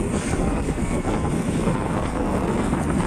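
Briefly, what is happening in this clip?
Steady wind rush buffeting the microphone of a camera carried on a road bike at racing speed, mixed with the hum of the bike's tyres on a concrete road.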